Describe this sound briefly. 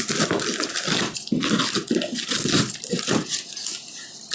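Black plastic mailer wrapping and a cardboard box being torn and pulled open by hand: irregular ripping and crinkling with short pauses.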